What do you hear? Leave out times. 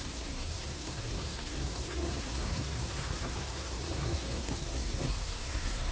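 Thunderstorm: steady rain falling.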